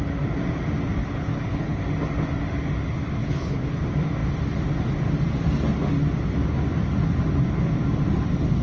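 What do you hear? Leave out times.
Bombardier Flexity 2 light-rail tram running along the track, heard from inside the passenger saloon.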